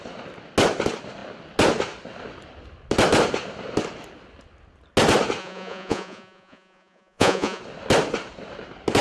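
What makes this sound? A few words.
fireworks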